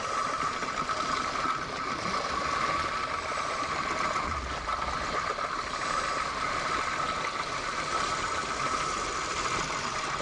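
Underwater sound recorded beside lava flowing into the sea: a dense, steady rattling noise with a constant hum-like tone running through it.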